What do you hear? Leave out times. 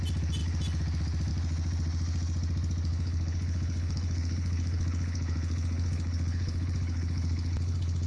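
Benelli Motobi 200's single-cylinder fuel-injected engine idling steadily.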